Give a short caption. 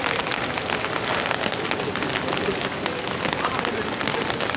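Steady rain falling on hard surfaces, a constant hiss dotted with many sharp, irregular drips and splats.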